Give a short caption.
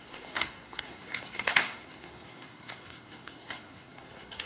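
Plastic sheeting crinkling and crackling under a playing kitten as it rolls and pounces, in irregular scattered crackles.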